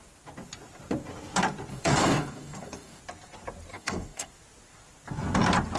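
Irregular knocks and clicks, with a short loud clatter about two seconds in and a louder run of knocks near the end.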